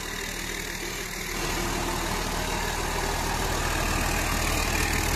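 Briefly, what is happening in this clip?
Volvo D7E inline-six turbo-diesel of a wheel loader running steadily just after its overhaul.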